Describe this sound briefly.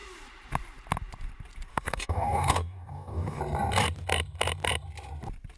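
Paintball markers firing in an exchange: a fast, irregular run of sharp pops and cracks.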